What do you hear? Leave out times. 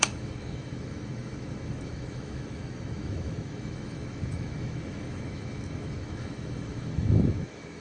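Steady low background rumble.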